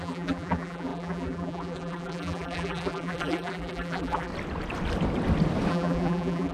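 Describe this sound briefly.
Sea water washing and sloshing among shoreline boulders, with wind buffeting the microphone and a few sharp little splashes and clicks.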